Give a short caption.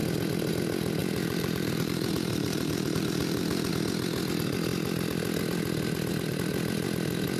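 Two-stroke chainsaw engine running steadily at an even speed, without revving.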